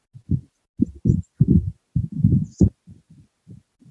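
A series of muffled, irregular low thumps and rumbles picked up by a computer microphone, most of them between about one and three seconds in.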